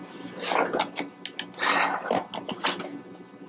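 Small metal clicks and brief rustling as square terminal nuts are dropped into a motorcycle battery's terminals and worked into place by hand, with two sharper ticks, one a little past halfway and one near the end.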